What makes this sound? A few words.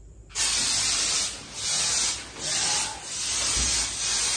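spray can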